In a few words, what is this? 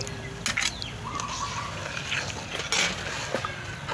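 cooking pot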